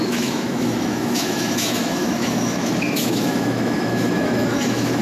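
Steady machine hum in a shop, with a faint high whine held throughout and a few sharp clicks and knocks.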